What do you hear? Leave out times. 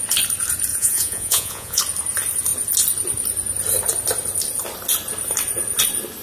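Close-up eating sounds of rice and curry eaten by hand.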